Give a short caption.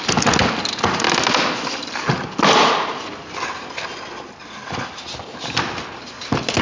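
A hammer nailing down a wooden crate lid.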